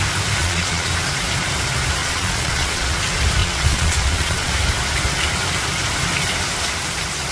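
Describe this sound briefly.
Heavy rain falling steadily on a lawn, driveway and paving, an even hiss of drops.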